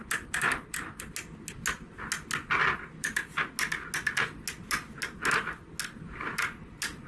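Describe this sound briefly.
Small silver magnetic balls (neodymium sphere magnets) clicking sharply as they snap onto one another while a shape is built from them.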